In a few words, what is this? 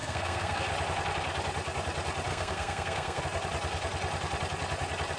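motorcycle engine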